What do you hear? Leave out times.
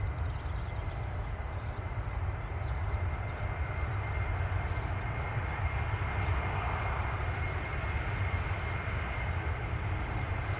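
Jet airliner approaching, its engines a deep rumble that grows steadily louder.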